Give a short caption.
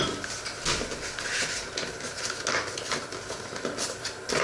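Kitchen items being handled.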